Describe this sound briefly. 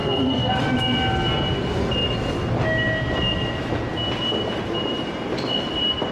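Station noise of Seibu Railway electric trains: a steady rumble with a high wheel squeal that keeps breaking off and coming back.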